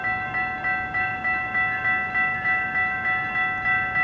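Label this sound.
train bell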